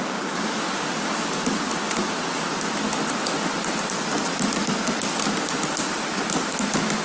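Computer keyboard typing: irregular key clicks over a steady background hiss, coming faster in the second half.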